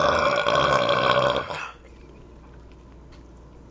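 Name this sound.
burp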